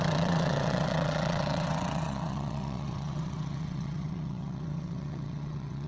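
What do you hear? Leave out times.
Snowblower engine running steadily.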